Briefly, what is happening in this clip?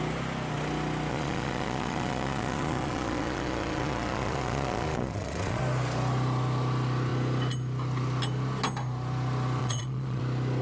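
An engine running steadily.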